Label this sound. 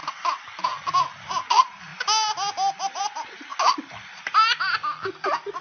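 baby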